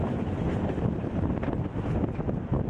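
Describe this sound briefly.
Tatra T3 tram running along its track, heard from inside the car: a steady rumble of wheels and running gear with occasional sharp clicks.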